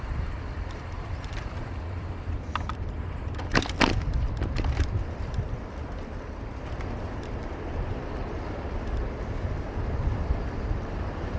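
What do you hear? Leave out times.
City traffic noise under a steady low rumble of wind on the microphone while riding.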